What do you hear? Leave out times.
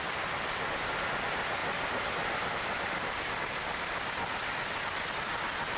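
Suzuki Raider 150 motorcycle exhaust crackling and backfiring in rapid, continuous pops while the engine is held at high revs, shooting flame from the pipe.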